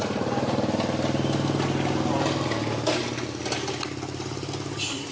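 A small engine running steadily, its hum easing slightly partway through, with a few sharp clicks in the second half.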